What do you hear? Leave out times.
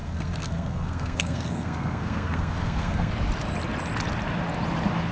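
A small engine hums steadily at an even pitch.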